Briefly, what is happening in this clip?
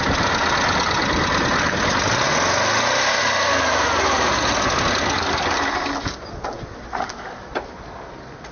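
The air-cooled V4 engine of a 1975 LuAZ off-roader running.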